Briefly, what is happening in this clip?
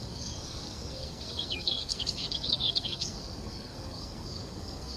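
A steady, rapidly pulsing insect trill like crickets.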